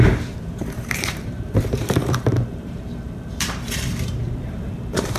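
A plastic seasoning shaker set down on a granite countertop with a sharp knock, followed by scattered light clicks and rustles of the spice bottles being handled.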